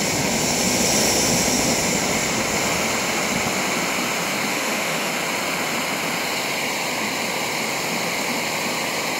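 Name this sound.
camp stove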